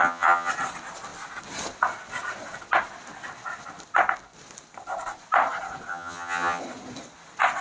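Chalk writing on a blackboard: faint scratching of the strokes, broken by irregular sharp taps of the chalk against the board.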